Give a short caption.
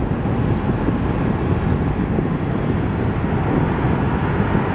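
Boeing 747-400ER's four jet engines running at taxi power.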